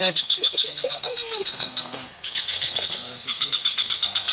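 Night insects chirping in a fast pulsed train, about eight to ten chirps a second, over a steady high-pitched hum. The chirping drops out for about a second midway, then resumes.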